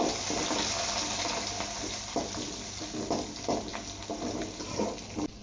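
Crushed garlic sizzling in hot oil in a metal kadai, with a slotted spatula scraping and knocking against the pan several times as it is stirred. The sizzle drops off sharply near the end.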